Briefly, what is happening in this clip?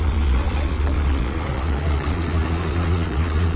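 Yamaha outboard motor running steadily in gear, a constant low rumble with churning prop wash.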